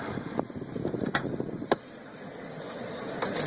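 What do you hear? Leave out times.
Rustling and several sharp clicks as someone climbs out of a car.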